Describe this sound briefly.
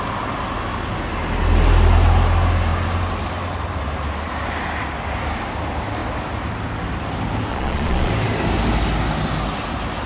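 Road traffic on a wet road: cars and vans passing in a steady stream.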